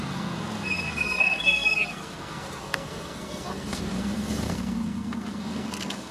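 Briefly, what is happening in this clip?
Mercedes-Benz SLR McLaren's supercharged V8 being revved as the car drives slowly past and away.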